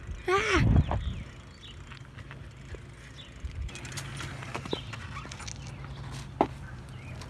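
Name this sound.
shout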